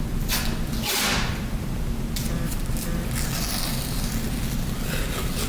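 Athletic tape being pulled off its roll and wrapped around a foot: one short, loud rip about a second in, then fainter rustling of the tape.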